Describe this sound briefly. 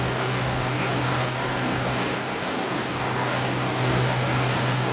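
W+D 410i envelope converting machine running in production: a steady rushing machine noise with a constant low hum underneath.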